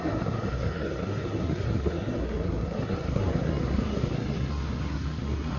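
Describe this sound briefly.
Wind rushing over the microphone with a Yamaha motorcycle's engine and tyres running at a steady cruise, the level creeping up slightly as the bike gathers speed.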